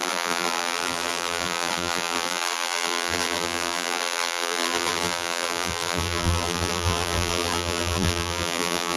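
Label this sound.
river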